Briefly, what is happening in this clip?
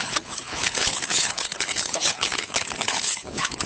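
Police body camera jostled as the officer runs: a steady rushing noise with many irregular knocks and rustles from footsteps and gear rubbing against the camera.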